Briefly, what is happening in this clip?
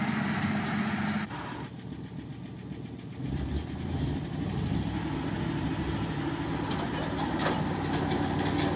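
Heavy tipper truck's engine running steadily while its raised dump body unloads dirt.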